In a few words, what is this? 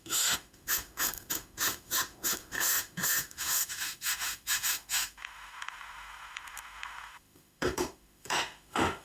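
wire brush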